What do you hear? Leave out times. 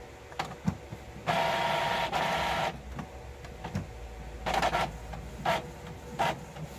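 Epson L6170 inkjet printer starting a test print.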